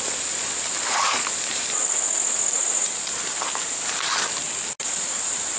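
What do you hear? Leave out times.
Insects chirring in one steady high tone, with scattered light knocks and clicks.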